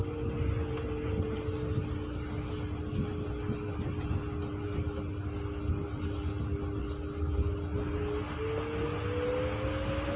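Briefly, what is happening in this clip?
Cabin running sound of a New Shuttle 1050-series rubber-tyred guideway train: a low rumble under two steady motor tones.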